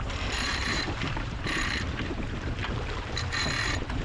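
Wind buffeting the microphone on a racing sailboat under way, with water rushing along the hull; three short hissing surges come about a second and a half apart.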